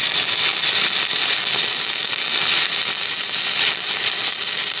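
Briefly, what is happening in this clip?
Stick (arc) welding on a steel hull: a 3.2 mm electrode burning steadily at a higher amperage, laying a fill pass between the doubler and the rubbing strip, with no break in the arc.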